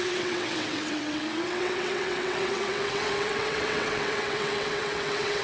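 Suzuki Bandit's inline-four engine running at low road speed, a steady note that dips slightly about half a second in and then rises gently and holds, over a steady rush of wind and road noise.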